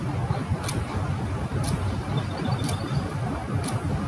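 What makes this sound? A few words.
clock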